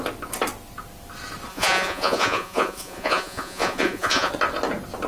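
Steel spanners clinking and tapping against the bolt of a car's upper wishbone bush and against each other as the bolt is worked loose, a string of sharp metallic clicks, the loudest about two seconds in.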